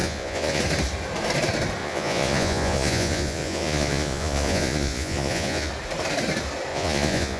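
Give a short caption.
Freight cars of a mixed train (covered hoppers and tank cars) rolling past: a steady, loud rumble of steel wheels on rail, with repeated clacks as the wheels cross the rail joints.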